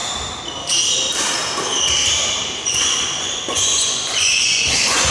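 Court shoes squeaking on a wooden sports-hall floor: many short, high squeaks in quick succession as badminton players move, with a few sharp racket hits on the shuttlecock.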